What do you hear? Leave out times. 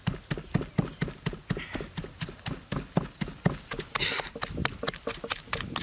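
Pestle pounding chillies and garlic in a stone mortar.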